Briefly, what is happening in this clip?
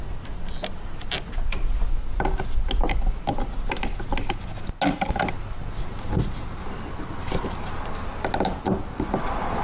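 Irregular clicks and taps of a hand Phillips screwdriver starting screws into a kayak motor mounting plate, over a low steady background rumble.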